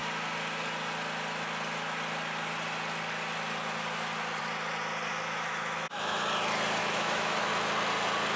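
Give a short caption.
BG-6500 petrol generator's 13 hp four-stroke engine running steadily while powering electric angle grinders.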